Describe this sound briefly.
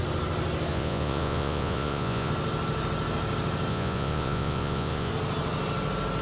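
Marine diesel engines running steadily in a fishing vessel's engine room, a constant hum with many held tones and no change in speed.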